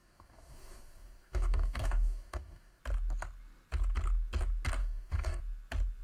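Computer keyboard being typed on: a quick run of key clicks, each with a dull thud, starting about one and a half seconds in.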